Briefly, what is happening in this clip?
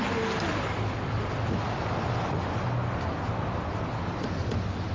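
Street traffic noise.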